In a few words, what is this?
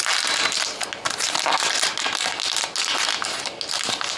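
foil wrapper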